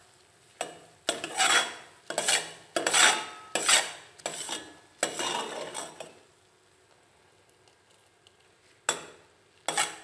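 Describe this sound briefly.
Steel ladle scraping and stirring thick, tar-like boiled-down cola in a stainless steel pot, metal rubbing on metal.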